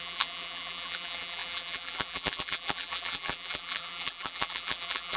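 Ratchet wrench clicking in quick, uneven runs, starting about a second in, as the differential carrier bolts are run down.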